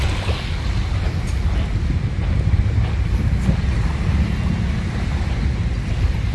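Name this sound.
wind and waves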